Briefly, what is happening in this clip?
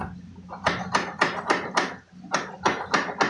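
Hand-made knocks and clinks on the fridge's rear pipework beside the compressor, where a drain pipe is blocked with ice.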